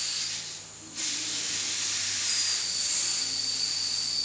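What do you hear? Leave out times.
A steady hum.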